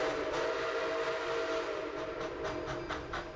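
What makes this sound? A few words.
steam locomotive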